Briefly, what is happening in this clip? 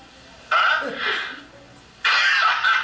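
Voices from a cockpit video played over the room's speakers, hard to make out, cutting in and out abruptly several times.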